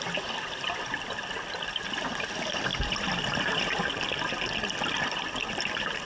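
Underwater bubble gurgling from scuba divers' exhaled breath, over a steady crackle of fine clicks. The gurgling swells about two seconds in, and a single low thump comes about two and a half seconds in.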